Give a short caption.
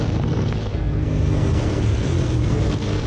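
2001 Suzuki SV650's 90-degree V-twin accelerating hard through the gears.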